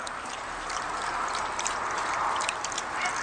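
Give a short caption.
A cattle-dog-type dog lapping water from a plastic wading pool: a run of quick, irregular wet laps and small splashes.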